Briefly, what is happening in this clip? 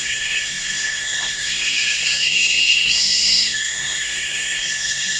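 Forest insects droning in steady high-pitched tones.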